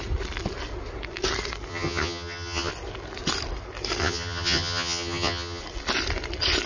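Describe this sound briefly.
Footsteps crunching on a dirt forest trail strewn with dead leaves and twigs, at a walking pace.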